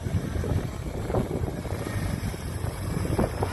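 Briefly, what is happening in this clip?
Vehicle engine running with a steady low rumble, as a truck sits bogged in soft sand.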